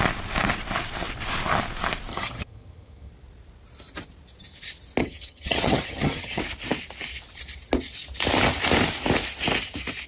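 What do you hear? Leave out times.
Hands crushing and crumbling dry molded baking soda blocks: repeated crisp crunches and gritty crumbling of the powdery chalk-like shapes.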